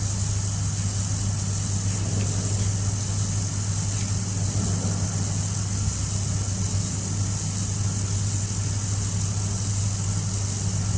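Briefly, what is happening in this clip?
Micro hobby servo running continuously, a steady whir with a low hum and hiss underneath, as the tracker board drives it round in one direction.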